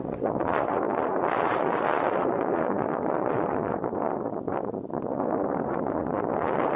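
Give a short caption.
Wind buffeting the camera's microphone in gusts: a loud, rushing noise that surges and eases, dropping off briefly a few times.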